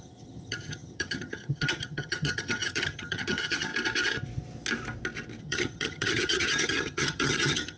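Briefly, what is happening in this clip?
A screwdriver blade scraping old gasket material off a boiler's metal burner plate, in runs of quick back-and-forth strokes with short pauses between them.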